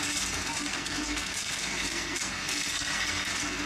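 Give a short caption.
Tube ice machine harvesting: freshly cut ice tubes clattering down the stainless discharge chute into a plastic basin, swelling in surges several times, over the steady hum of the running machine.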